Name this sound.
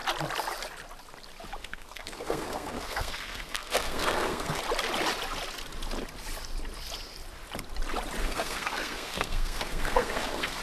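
kayak paddle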